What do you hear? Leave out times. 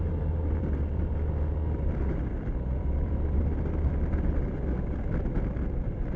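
Suzuki Burgman scooter running steadily at road speed: a low engine hum under a rush of wind and road noise.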